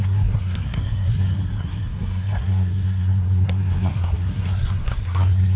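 Small splashes and sloshes of shallow muddy water as a person wades and gropes with her hands for fish, over a steady low drone.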